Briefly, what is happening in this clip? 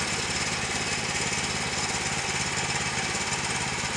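Small gasoline engine of a portable bandsaw sawmill running steadily at an even speed.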